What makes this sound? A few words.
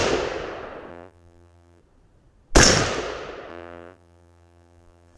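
rifle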